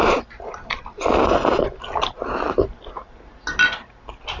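A person slurping and chewing spicy ramen noodles: a few short, noisy slurps with chewing between them.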